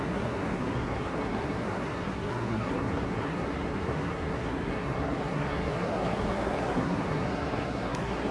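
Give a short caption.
TEM2 diesel shunting locomotive's six-cylinder diesel engine running steadily as it approaches hauling a freight train, a continuous low rumble.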